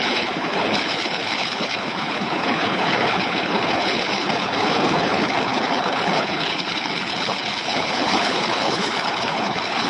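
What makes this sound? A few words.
wind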